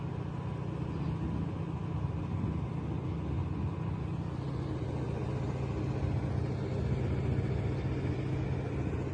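Steady, loud rushing of a heavy downpour and floodwater, with a deep rumble underneath.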